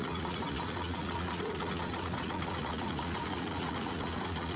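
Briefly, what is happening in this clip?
Crawler-mounted rock drilling rig hammering a hole into rock: a steady, rapid percussive clatter over its running engine.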